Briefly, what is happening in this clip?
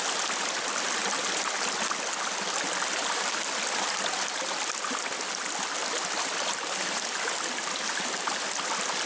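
Shallow rocky stream running over stones, a steady, unbroken rush and babble of water.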